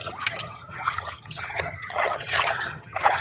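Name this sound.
wading footsteps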